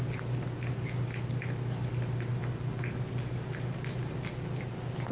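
Toy poodle chewing a meat dental chew, faint irregular crunching clicks, over a low steady hum.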